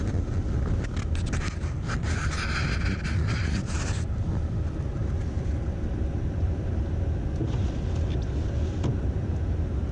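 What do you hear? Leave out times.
Steady low rumble inside a pickup truck's cab with the engine running, with a few short bursts of hiss over it.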